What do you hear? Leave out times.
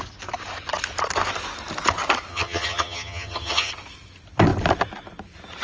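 Handling noise from loading .44 Magnum cartridges into a revolver: a run of small clicks, taps and light rattles of the brass rounds and the revolver's open cylinder, with rustling of the ammo box.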